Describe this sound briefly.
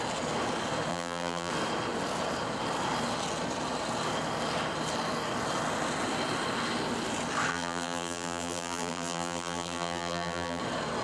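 Handheld blowtorch flame burning steadily with a loud rushing hiss as it chars a marshmallow Peeps bunny, with a couple of brief louder crackles.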